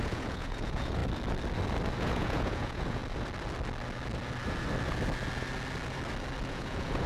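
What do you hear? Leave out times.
BMW K1200R Sport's inline-four engine running under way at road speed, heard with heavy wind noise on the microphone.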